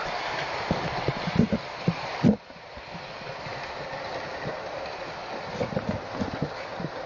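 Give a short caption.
H0-scale model electric train running on sectional track laid on a laminate floor: a steady rolling whir of motor and wheels that swells and fades as the train comes and goes, with scattered clicks at the rail joints.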